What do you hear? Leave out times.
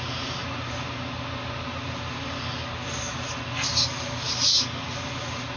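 Fine-tip ink pen scratching on paper in a handful of short drawing strokes.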